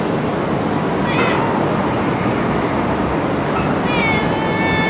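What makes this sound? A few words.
cat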